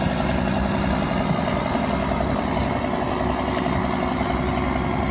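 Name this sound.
boat engine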